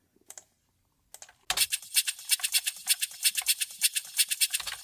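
A drum loop played through FL Studio's Fruity Convolver, with a foley sample as the impulse: a fast run of dry, clicky ticks, about seven or eight a second. It starts about one and a half seconds in and fades away just before the end, after a couple of faint clicks.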